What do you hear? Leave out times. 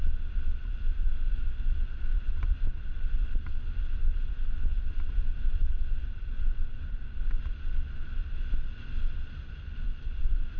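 Wind buffeting a handlebar-mounted action camera's microphone while riding a bicycle, a constant low rumble.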